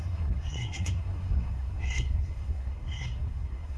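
A small bird giving short, high chirping calls, four of them roughly a second apart, over a steady low rumble.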